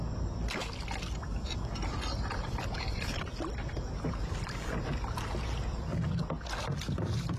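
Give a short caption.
Water splashing and sloshing as a multi-pronged fish spear is thrust and worked in shallow water beside a boat, over a steady low rumble.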